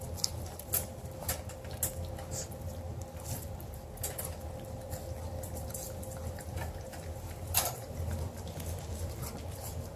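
A puppy gnawing on a chew stick: scattered light clicks and taps, the sharpest about seven and a half seconds in, over a faint steady hum.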